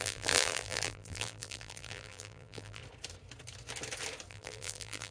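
Plastic bag of shredded cheese crinkling as it is handled, the rustling busiest in the first second and then faint and scattered.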